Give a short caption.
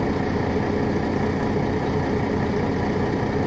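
MCI D4000 coach's Detroit Diesel Series 60 engine running.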